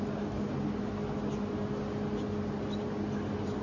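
Steady machine hum: an even rushing noise under a constant low drone that does not change.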